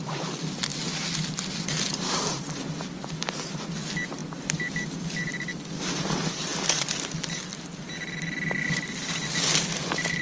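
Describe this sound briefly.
A metal detector sounds several short high beeps, each at the same pitch. They come in quick runs.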